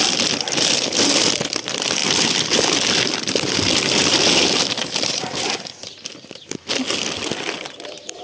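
Plastic grocery bags rustling and crinkling as they are handled, loud for about six seconds, then quieter rustles with a few light clicks and knocks.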